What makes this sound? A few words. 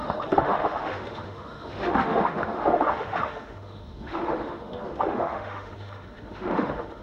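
water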